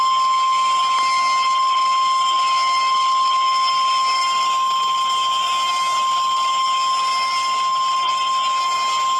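Emergency alert attention tone: one steady, loud single-pitch beep near 1050 Hz, the National Weather Service weather-radio warning alarm, held for about ten seconds and then cutting off sharply. It signals that a spoken weather alert is about to follow.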